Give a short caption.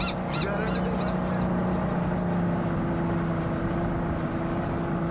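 Boat engine running steadily as the boat gets under way.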